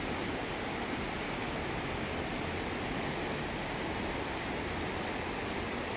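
Steady, even rushing hiss with no separate events and no change in level.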